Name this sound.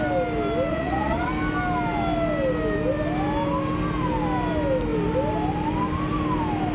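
siren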